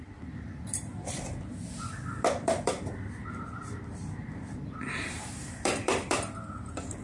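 Small plastic toy kitchen pieces clacking against each other and the tiled floor as they are set down and handled: a single click about half a second in, then two quick runs of three sharp clacks, around two and a half and five and a half seconds in.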